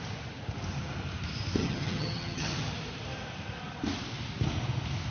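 A table tennis ball giving a few scattered sharp knocks on the table and bats, over the low murmur of a large hall.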